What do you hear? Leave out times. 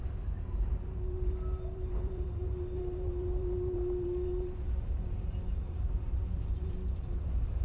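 Freight train of autoracks and boxcars rolling past with a steady heavy rumble of wheels on rail.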